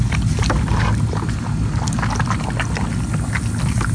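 German Shepherd puppy lapping and splashing at the water in a shallow plastic kiddie pool: a run of small irregular clicks over a steady low rumble.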